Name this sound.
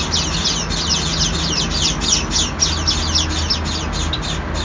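bird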